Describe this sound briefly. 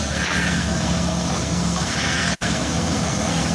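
Pickup truck engine running steadily while hitched to a livestock trailer.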